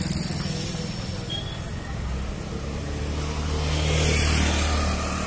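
Street traffic with motorcycle and car engines running steadily. One vehicle passes close and loud about three and a half to four and a half seconds in.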